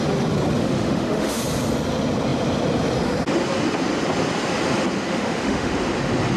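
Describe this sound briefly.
Narrow-gauge diesel train of the Ferrovie Appulo Lucane running on its 950 mm track: a steady rumble of wheels on rail with a faint whine that slides up and down in pitch. The sound changes suddenly several times.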